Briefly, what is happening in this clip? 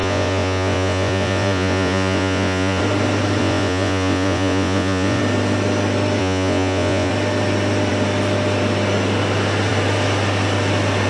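Sugar grinding machine (pulverizer) running steadily under its electric motor, a loud, even mechanical whir with rushing air through its pipework and a steady low hum.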